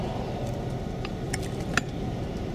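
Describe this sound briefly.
Highway traffic passing.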